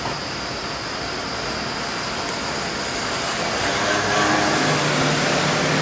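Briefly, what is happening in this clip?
City street traffic: a steady hum of passing buses and cars, with a couple of brief knocks.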